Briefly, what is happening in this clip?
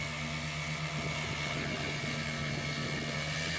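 Paramotor engine and propeller running steadily at a constant pitch, with a high whine over the engine note.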